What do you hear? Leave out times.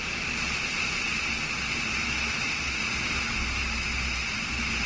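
Steady rush of airflow and engine noise from a Cessna 210 Centurion on short final and landing, heard from a camera mounted under the wing.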